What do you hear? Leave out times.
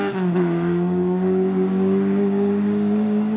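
Rally car engine at high revs on a gravel stage.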